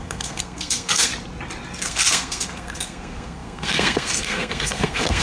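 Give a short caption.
A metal fork clicking and scraping on a plate as food is eaten, in separate sharp clinks.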